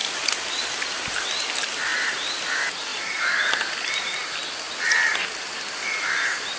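Repeated short animal calls, about four pairs of calls spread across a few seconds, with a few higher chirps, over a steady outdoor hiss.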